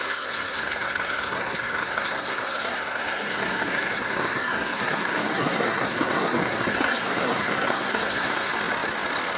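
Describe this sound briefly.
Go-kart engine running at racing speed on an indoor kart track.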